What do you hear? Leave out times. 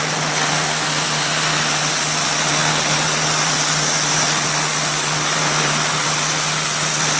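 PZL M28 Bryza twin turboprops running as the aircraft taxis.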